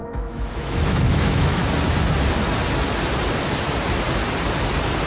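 Floodwater rushing past parked cars, a loud steady wash of water noise that swells in about half a second in.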